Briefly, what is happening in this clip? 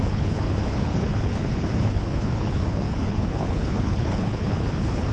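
Jabiru J160 light aircraft in flight: its four-cylinder Jabiru engine and propeller running at a steady drone, under heavy wind noise rushing over the microphone.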